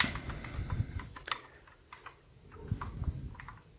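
Small irregular clicks and taps of hands working the removable metal hood off a 1/18-scale diecast model truck, with a few soft low knocks of the model being handled.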